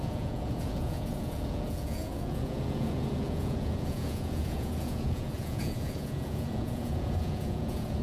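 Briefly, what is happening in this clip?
Scania N94UD OmniCity double-decker bus driving, heard inside the passenger saloon: a steady engine and ZF gearbox drone with road noise and frequent small rattles from the body and fittings.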